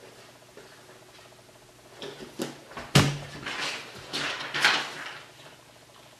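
Paper and books handled on a tabletop: a couple of light knocks, then a solid thump about three seconds in, followed by pages of a paperback book being flipped and rustling for a couple of seconds.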